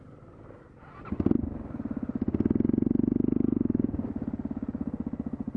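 Small motorcycle engine pulling under throttle on a dirt trail, a rapid even pulsing that comes up about a second in and eases slightly near the end.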